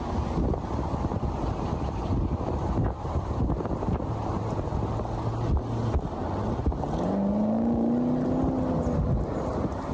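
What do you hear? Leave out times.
Porsche Panamera Turbo's twin-turbo V8 idling steadily.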